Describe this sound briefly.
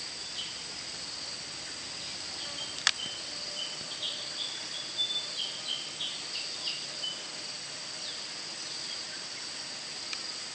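Outdoor ambience of a steady high-pitched insect drone.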